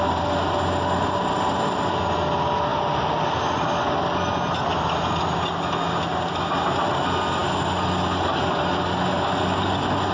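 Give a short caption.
Backup alarm beeping at a steady, even pace on heavy earthmoving machinery, over the steady low running of diesel engines on bulldozers, an excavator and dump trucks.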